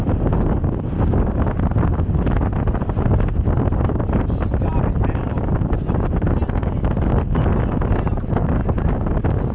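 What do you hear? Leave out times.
Wind buffeting the microphone through the open window of a moving vehicle: a loud, steady low rumble.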